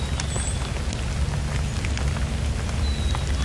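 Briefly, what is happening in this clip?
Spring woodland ambience: a steady low rumble with scattered light ticks and pattering, and a few faint, thin, high bird calls.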